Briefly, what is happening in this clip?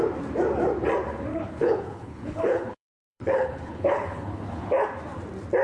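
Stray dogs barking aggressively and repeatedly as they go for a man, in quick runs of barks.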